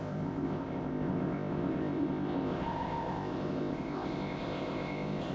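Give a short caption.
Water from a hose spraying against a concrete mixer truck's chute and rear, over the steady running of the truck's engine and turning drum.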